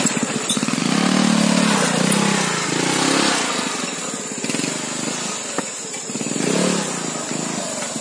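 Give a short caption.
Motorcycle engines revving as the bikes climb a steep dirt track, the throttle opening and closing in several surges.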